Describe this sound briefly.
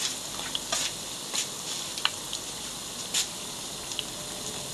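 Tempura-battered salmon strips deep-frying in hot oil: a steady sizzle scattered with sharp crackling pops.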